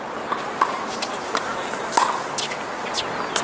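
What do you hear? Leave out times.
Sharp pops of tennis balls struck by rackets and bouncing on a hard court, several spread across the stretch.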